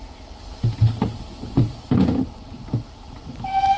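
A series of heavy thuds of carriage slam doors being shut along a stationary heritage train, the loudest about two seconds in. Near the end a short steady whistle tone sounds.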